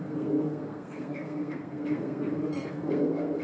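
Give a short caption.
Wild birds calling.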